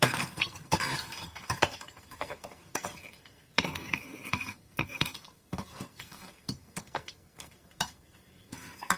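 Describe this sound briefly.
Metal scoop and tongs clinking and scraping on an aluminium pot lid as glowing charcoal embers are tipped onto it and spread around, the coals clattering on the metal. This puts heat on top of the pot to steam the rice.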